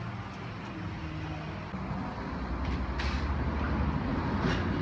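A low, steady mechanical hum, engine-like, growing louder toward the end, with two faint knocks partway through.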